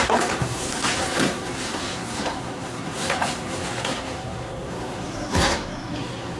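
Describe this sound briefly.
Scattered knocks and clatter of things being handled, like a cupboard or door being moved.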